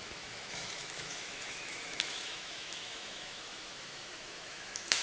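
Potato tikkis sizzling softly and steadily in shallow oil in a non-stick frying pan, with metal tongs giving a sharp click about two seconds in and a louder one near the end as the patties are lifted out.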